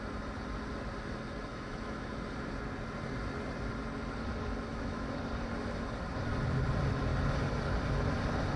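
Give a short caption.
2010 Yamaha R1 sport bike's crossplane inline-four engine running at road speed, mixed with steady wind and road rush.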